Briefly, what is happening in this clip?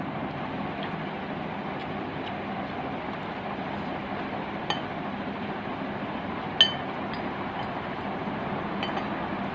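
Metal spoon and chopsticks clinking against a glass bowl of noodles while eating: a dozen or so light, ringing clinks.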